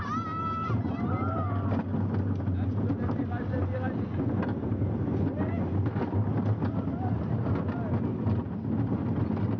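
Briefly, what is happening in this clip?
Vekoma junior roller coaster train running along its steel track.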